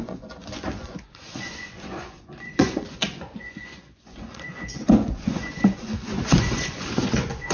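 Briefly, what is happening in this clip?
Empty cardboard box being handled: its lid pushed closed, the box lifted, stood on end and moved across a wooden table, with irregular thunks, scrapes and rustling.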